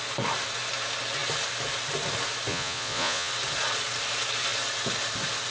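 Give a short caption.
Ground beef and onion filling sizzling in a frying pan as it is stirred, a steady hiss with a few sharp clicks of the utensil against the pan.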